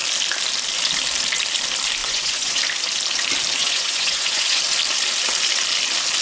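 Cornmeal-battered crappie chunks frying in hot grease: a steady sizzle with many fine crackling pops.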